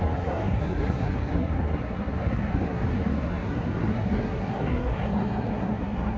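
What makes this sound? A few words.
traffic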